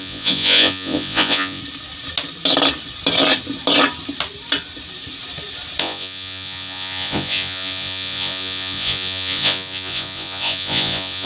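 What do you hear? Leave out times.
Metal spatula scraping and clanking against a steel wok as cubed potatoes are stirred, over the steady sizzle of the potatoes frying.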